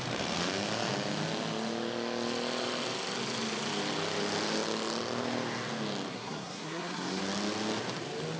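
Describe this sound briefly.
Several half-ton pickup truck engines revving hard in a demolition derby, their pitch climbing and falling again and again as the trucks accelerate, back up and ram each other.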